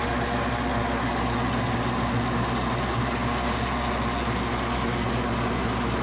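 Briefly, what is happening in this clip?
Tractor engine running steadily while driving a Gomadhi rotary weeder and bund former that churns the soil.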